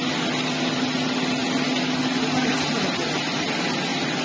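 Vertical stainless-steel colloid mill running: a steady whirring hum from its motor and rotor with a constant low tone, over the splash of liquid pouring from the discharge pipe into a steel bucket.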